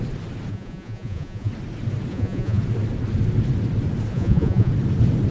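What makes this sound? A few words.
thunderstorm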